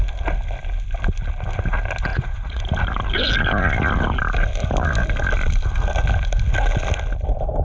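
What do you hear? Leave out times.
Muffled underwater sound picked up by a camera in the sea: a steady rumbling wash of water with gurgling, and many small knocks throughout.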